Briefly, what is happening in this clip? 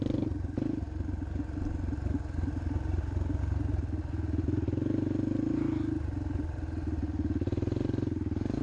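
Yamaha TT-R230 trail bike's air-cooled four-stroke single-cylinder engine under way.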